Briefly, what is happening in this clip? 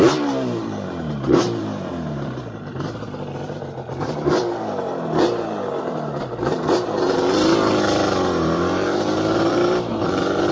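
Yamaha Banshee quad's two-stroke twin engine revving hard as the quad accelerates, its pitch climbing and dropping again and again.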